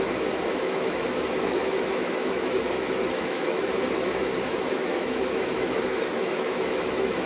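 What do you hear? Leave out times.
A steady, unchanging mechanical whir with a hum in the lower middle range, like a fan running.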